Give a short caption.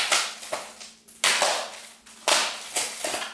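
Plastic packaging being handled.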